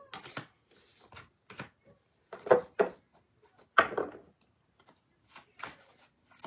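A tarot deck being shuffled by hand: a run of short card slaps and rustles, the two loudest near the middle.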